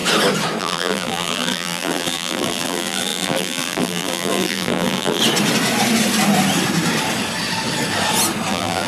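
Radio-controlled monster trucks racing, their electric motors whining up and down in pitch, with sharp knocks and clatter from the trucks hitting the ramps and the hard floor. The action is busiest in the first half, then settles to a steadier, quieter running sound.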